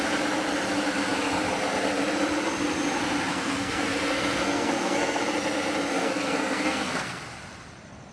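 Small DC motors and propellers of a homemade quadcopter drone boat spinning at full speed, a steady buzzing whine. It falls away sharply near the end.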